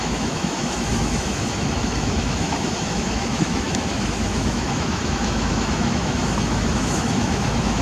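Heavy engines idling steadily, a continuous low running noise with no change in speed, with a couple of faint metallic ticks.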